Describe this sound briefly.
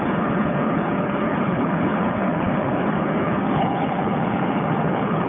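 Fresh Breeze Monster two-stroke paramotor engine and propeller running steadily, with wind, heard from the trike seat in flight.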